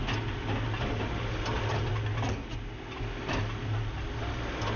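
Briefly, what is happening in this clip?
Takeuchi TB035 mini excavator working, heard from the operator's seat: a steady diesel engine drone under hydraulic tones that shift as the boom and bucket move.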